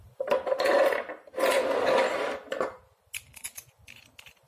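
Brass ball valve being unscrewed by hand, its threaded body nut grinding and rasping in two long turns, followed by a few light metallic clicks as the parts come loose.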